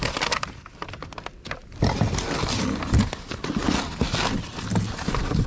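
Old papers, cards and envelopes rustling and shuffling as hands dig through a cardboard box, with short handling clicks and a soft knock against the box. The rustling grows busier about one and a half seconds in.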